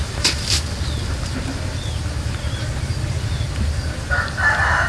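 A kitten eating from a pile of food over a steady low rumble, with two sharp clicks about half a second in and a few faint high chirps. A short, rough animal call is the loudest sound, near the end.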